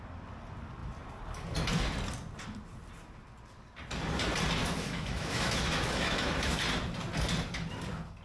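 A sectional garage door on newly converted high-lift tracks is pushed up by hand on its first test opening. There is a loud burst of door noise about two seconds in, then a longer loud stretch with several peaks from about four to eight seconds in, as the door travels up.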